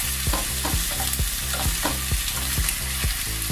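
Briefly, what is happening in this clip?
Sliced potatoes and onion sizzling in oil in a ceramic-coated frying pan on a gas burner while a spoon stirs them, knocking against the pan in irregular clicks.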